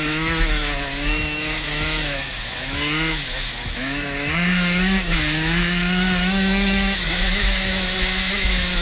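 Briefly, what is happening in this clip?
Dirt bike engine running hard under load through sand, its pitch climbing and dropping several times as the throttle is worked.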